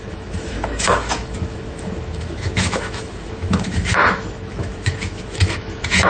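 Kitchen knife chopping cucumber on a wooden cutting board: a handful of separate sharp knocks of the blade through the cucumber onto the board, about a second or so apart, the loudest about half a second in, about three and a half seconds in and near the end.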